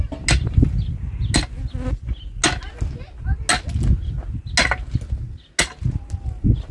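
Sharp blows struck at an even pace, about once a second, over a continuous low rumble.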